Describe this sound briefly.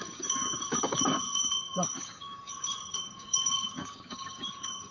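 A neck bell on a plough bullock ringing steadily as a pair of bullocks pull a wooden plough through the soil, with scattered knocks and a few short calls from the ploughman to the animals.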